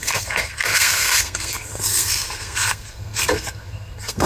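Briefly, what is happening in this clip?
Paper pages of a handmade junk journal being turned and handled.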